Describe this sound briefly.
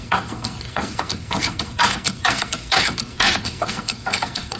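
Hand-pumped porta-power hydraulic ram and the chain tied to it, working to pull a bowed truck frame crossmember back square.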